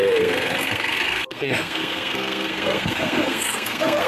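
A man's voice trails off in the first half second; after a cut, a minibus engine idles steadily.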